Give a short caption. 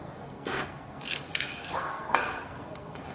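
Hand work on a car's front wheel hub and steering knuckle: several short, irregular scraping and clinking bursts from metal parts and tools being handled, over a steady low hum.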